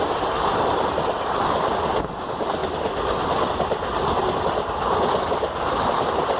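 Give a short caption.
Electric-locomotive-hauled express train passing close by at speed.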